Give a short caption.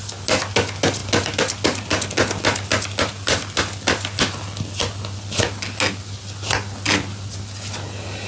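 A tarot deck being shuffled by hand and cards laid down on a table.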